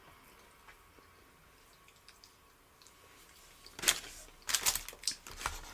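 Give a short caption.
Close-miked eating sounds: small wet, sticky clicks and squishes of fingers pulling meat from a chicken wing and of chewing.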